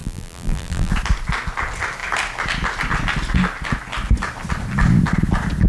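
A small audience applauding, a dense patter of claps. Near the end come a couple of louder low knocks as a handheld microphone is handled.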